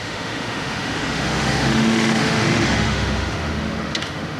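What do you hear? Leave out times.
A motor vehicle passing by.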